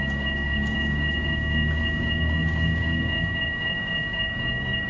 Den Haag, Nederlands - Red light signal
Bezuidenhoutseweg. A red light signal closes the crossroads when tramways pass. As there’s a lot of tramways, it’s closing a lot but shortly.